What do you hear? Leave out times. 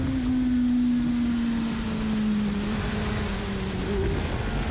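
Kawasaki Z750's inline-four engine through a full carbon aftermarket exhaust with the dB killer removed, under way on the road.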